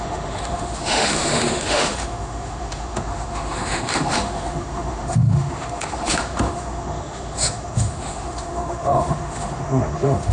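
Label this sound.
foam sheet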